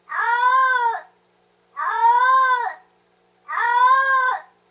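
Domestic cat meowing over and over: three long, even meows of about a second each, each rising and then falling in pitch, with the next one starting right at the end.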